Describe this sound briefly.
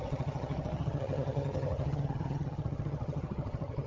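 Motorcycle engine running at low road speed, a steady rapid chugging with a wavering whine.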